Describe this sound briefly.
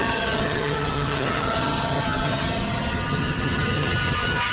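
Radio-controlled model helicopter's small glow engine and rotors running in flight, the pitch slowly rising and falling as it manoeuvres. A few brief, sharp, high-pitched sounds stand out above it.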